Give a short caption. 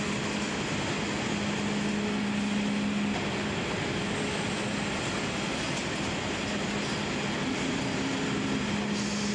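Steady din of a can production line, machinery and conveyors running, with a constant hum.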